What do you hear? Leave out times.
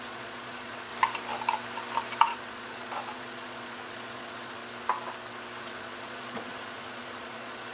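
Ground beef and onions sizzling steadily in a frying pan.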